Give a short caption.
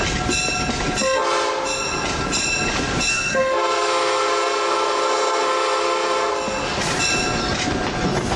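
Diesel locomotive's multi-chime air horn sounding the grade-crossing pattern of long, long, short, long blasts, heard from a car further back in the moving train. Under it runs the steady rumble and clickety-clack of the passenger car's wheels on the rails.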